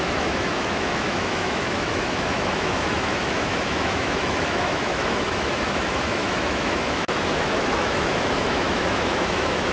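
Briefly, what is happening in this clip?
Steady rush of flowing water inside a large limestone cave, a continuous even noise with no break.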